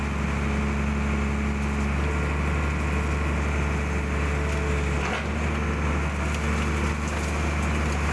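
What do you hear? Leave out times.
Mitsubishi excavator's diesel engine running steadily under working load.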